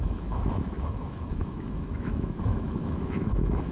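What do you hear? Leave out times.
Skis scraping and hissing over groomed snow on a downhill run, with wind on the microphone and irregular sharp knocks.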